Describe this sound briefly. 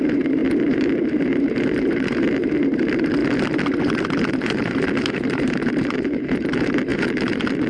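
Mountain bike ridden over rough ground, heard close up: a steady rushing drone of tyres and wind on the microphone, with constant fine rattling and clicking.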